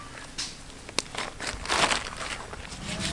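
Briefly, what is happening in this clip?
A large knife sawing through a whole seer fish on a wooden block, in rasping back-and-forth strokes.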